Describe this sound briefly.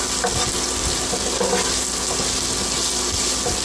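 Sliced carrots and onion, later with zucchini, sizzling in butter and oil in a nonstick frying pan, with a spatula stirring and knocking against the pan in scattered sharp clicks.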